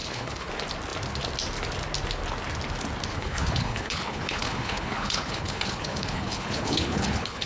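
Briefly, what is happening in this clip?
Wood fire burning down in a metal brazier, crackling with scattered sharp snaps over a steady hiss as the last board of firewood keeps flaming.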